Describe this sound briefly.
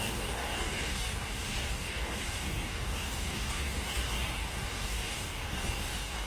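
Container freight train passing close by at speed: a steady loud rumble of wagon wheels on the rails, with a thin high tone running above it.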